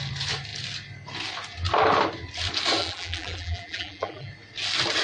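Plastic wrapping crinkling and tearing as it is cut and pulled off a cardboard parcel, in irregular rustles with the loudest about two seconds in.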